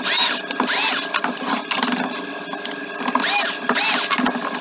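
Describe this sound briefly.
Cordless drill run in four short bursts, in two pairs, its motor whirring up and back down each time as it bores pilot holes into an MDF disc.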